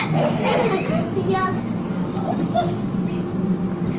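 Young children's voices, babbling and calling out while playing, loudest in the first second or so and then fading to quieter sounds.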